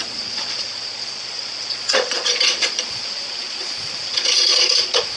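Small plastic toy kayak scraping and knocking against a concrete ledge as it is hauled out of the water, in two short rasping bursts with a squeak in them, the second louder.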